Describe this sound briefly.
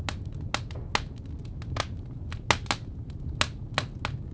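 Wood fire crackling.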